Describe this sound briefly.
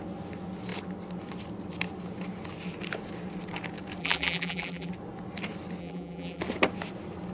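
Handling noise of a book and papers.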